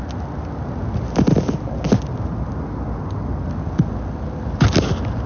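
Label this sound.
knocks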